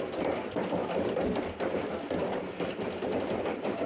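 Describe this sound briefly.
Heavy thunderstorm rain beating down, a dense, irregular crackle of drops striking nearby surfaces over a steady hiss.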